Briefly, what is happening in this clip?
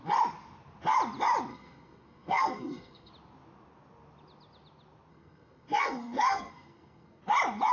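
Miniature schnauzer barking at a chipmunk it is hunting: about ten sharp barks, many in quick pairs.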